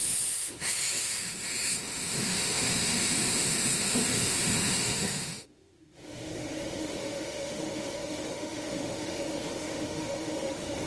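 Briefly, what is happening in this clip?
Bagnall saddle-tank steam locomotives releasing steam.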